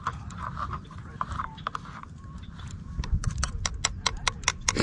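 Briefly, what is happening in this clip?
A spoon stirring thick oatmeal in a stainless steel camp cup, clicking and scraping against the metal.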